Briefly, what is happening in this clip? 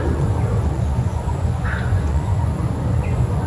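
Outdoor garden ambience.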